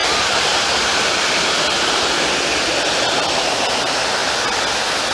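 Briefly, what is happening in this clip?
Mountain stream rushing over rocks: a steady hiss of running water.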